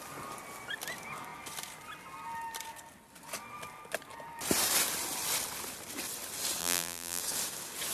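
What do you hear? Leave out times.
Dry fallen leaves crunching and rustling under capybaras' feet, with twigs being dragged and swung through them.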